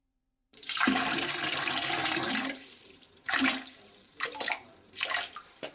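Water splashing: one long splash, then several short splashes, as feet step through shallow water at the edge of a rocky pond.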